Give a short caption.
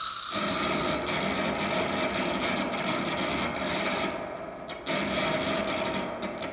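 Live improvising trio of electric guitar, alto saxophone and drums playing a dense, noisy texture over a few held pitches.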